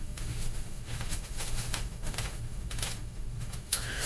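Small plastic bag of spare propeller blades crinkling and rustling in irregular bursts as it is handled and opened.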